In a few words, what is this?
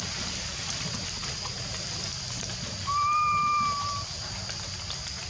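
monkey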